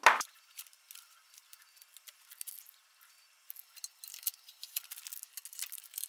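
Packing tape being peeled off a 3D printer's frame: a run of thin, crackly ticks and clicks, thickest in the second half, after a short rustle and knock at the start.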